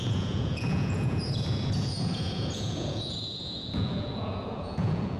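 Basketball game on an indoor court: the ball bouncing and sneakers squeaking in many short high chirps, over the general noise of the players and gym.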